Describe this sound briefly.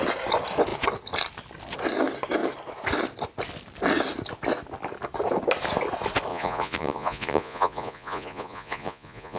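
Close-miked chewing and wet mouth sounds of someone eating jackfruit, with many irregular small clicks.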